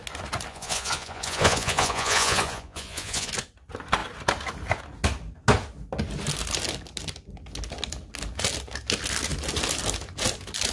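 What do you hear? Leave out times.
Cellophane and plastic bag packaging crinkling and rustling in irregular bursts as it is handled.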